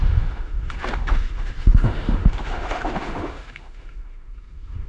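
Water sloshing and gurgling, with a few dull knocks, the loudest about two seconds in. It dies down in the second half.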